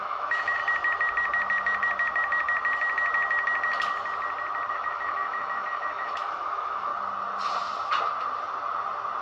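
Sound decoder in an H0 ÖBB 4020 S-Bahn model playing the stationary train: a steady hum under a rapid high beeping, as of the door warning signal, that lasts about six seconds. Two clicks follow, then a short burst of air hiss about seven and a half seconds in.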